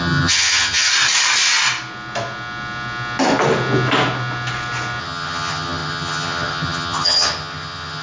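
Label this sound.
compressed air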